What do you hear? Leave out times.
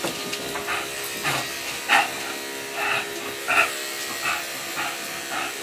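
A Yorkshire terrier and an English bulldog playing.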